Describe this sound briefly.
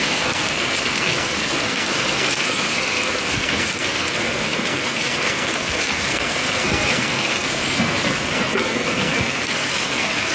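Heavy rain falling steadily onto a flooded courtyard, a continuous even hiss of rain on standing water.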